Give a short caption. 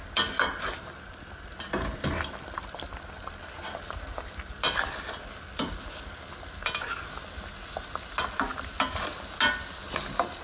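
Chicken adobo simmering and sizzling in a stainless steel pan while a plastic spoon stirs and turns the pieces.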